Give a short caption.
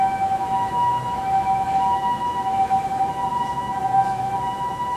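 Emergency-vehicle sirens: a two-tone hi-lo siren alternates steadily throughout.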